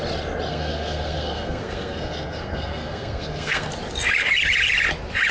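Spinning reel being cranked as a hooked crappie is reeled in, its gears giving a crackling chatter in two spells over the last few seconds, over a steady low hum.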